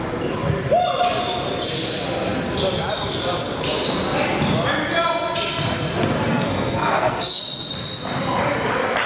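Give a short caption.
A basketball game in a gym: a basketball bouncing on the hardwood court, short high sneaker squeaks and players' voices, all echoing in the large hall.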